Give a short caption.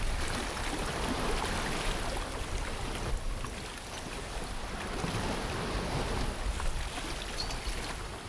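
Wind buffeting the microphone over the rush of sea and waves around a sailboat under way offshore, swelling and easing with the gusts.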